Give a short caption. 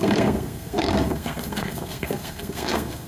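Pliers gripping and turning the metal coupling nut of a washing machine fill hose onto its threaded inlet valve port, tightening it down for a watertight seal.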